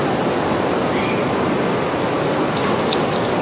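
Steady hiss of background noise, with a faint short high chirp about half a second in.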